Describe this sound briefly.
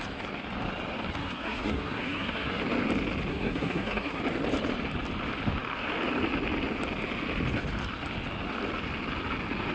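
Mountain bike ridden over a snowy forest trail: tyres rolling over packed snow, with steady wind noise on the microphone.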